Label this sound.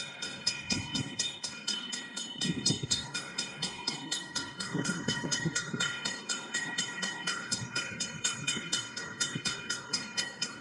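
crossing bell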